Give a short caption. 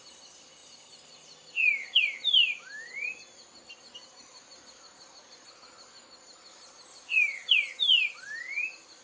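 Green-winged saltator (trinca-ferro) singing.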